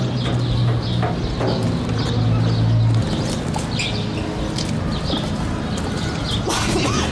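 Small birds chirping on and off over a low steady hum, which drops away about three seconds in, with a few sharp knocks and a louder noisy rustle about six and a half seconds in.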